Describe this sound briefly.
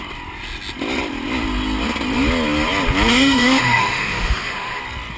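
Onboard sound of a GasGas 250 four-stroke enduro bike's single-cylinder engine, revved up and down in bursts while picking through a muddy, rutted climb.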